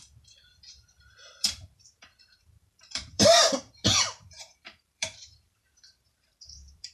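A man coughing, loudest just before three and a half seconds in, with a couple of fainter ones after. Light scattered clicks and knocks come from handling a wooden frame.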